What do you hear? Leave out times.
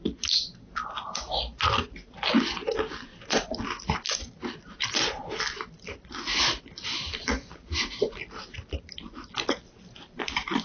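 Close-miked eating of a crisp shell-shaped macaron with cream filling.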